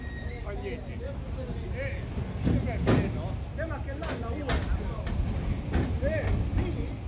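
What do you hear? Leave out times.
Steady low rumble of a boat under way, with wind on the microphone, and people talking in the background.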